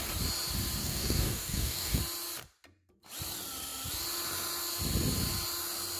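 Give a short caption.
Power drill boring through metal pipe strap clamped in a vise, running steadily in two runs.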